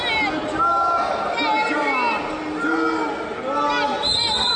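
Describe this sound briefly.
Several voices shouting and calling out over one another in a large gym.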